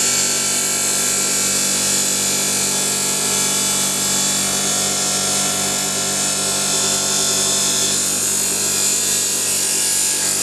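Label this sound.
stone saw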